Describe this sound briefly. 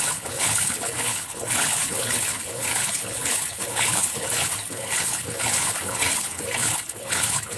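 Consul 16 kg top-load washing machine agitating its load in rinse water: rhythmic swishing and sloshing of water and clothes with each stroke.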